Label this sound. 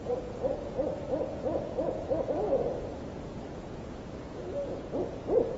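owl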